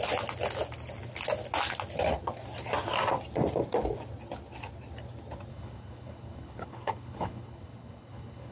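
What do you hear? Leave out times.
Cardboard-and-plastic toy box packaging being handled and pulled open by hand.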